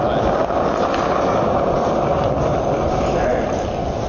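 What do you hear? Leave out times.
Small hard skateboard-style wheels rolling over pavement, a loud continuous rumbling roar with no breaks.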